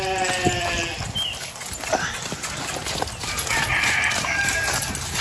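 A farm animal calls: one held, steady call of about a second near the start, then a second, rougher call a little past the middle, with a few short knocks and a low rumble underneath.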